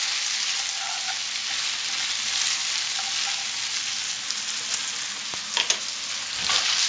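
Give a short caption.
Sauced flat rice noodles and beef sizzling in a frying pan as they are stir-fried: a steady frying hiss, broken now and then by a few sharp knocks of stirring.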